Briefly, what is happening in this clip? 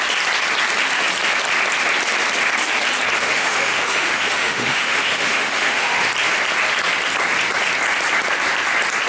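Audience applauding.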